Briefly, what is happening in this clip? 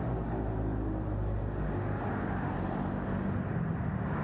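Road traffic on a bridge roadway: a city bus and cars driving past, with steady engine hum and tyre noise.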